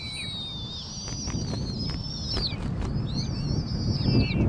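Ferruginous hawk nestlings begging: several high, thin calls overlapping. A long, slowly falling call comes in the first second, and a run of short arching calls in the second half, over a low rustling noise.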